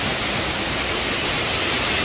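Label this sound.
waterfall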